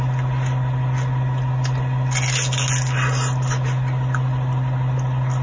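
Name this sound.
ice cream cone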